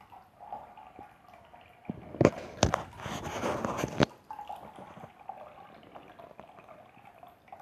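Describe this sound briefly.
Thin stream of water from a bidet tap trickling into a partly filled bowl, with a steady patter of small drips and plinks.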